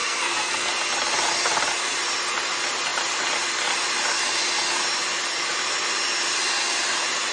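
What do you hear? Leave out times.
Electric hand mixer whipping instant coffee, sugar and hot water in a ceramic bowl: a steady motor whine with the beaters churning the liquid.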